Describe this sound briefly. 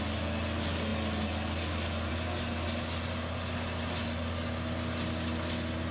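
Engine of a horse-drawn silage processor running steadily as the machine chops corn and blows silage into the wagon.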